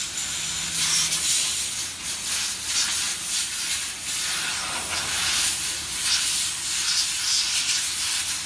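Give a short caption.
Compressed-air blow gun hissing in uneven blasts as it blows dust off a car's rear drum-brake backing plate and hub.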